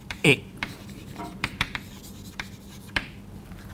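Chalk writing on a blackboard: a string of short, sharp taps and scrapes as a line of text is written, most of them in the first two seconds.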